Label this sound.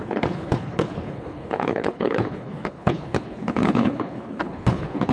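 fireworks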